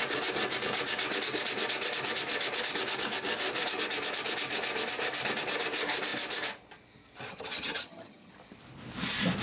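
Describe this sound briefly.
Fast, even back-and-forth abrasive rubbing on the wooden clock case.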